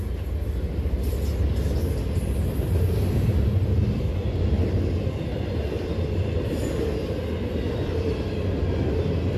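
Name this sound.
freight train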